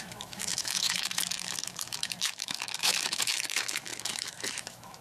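Foil wrapper of a Pokémon trading card booster pack crinkling in rapid crackles as it is handled and torn open by hand, dying down near the end.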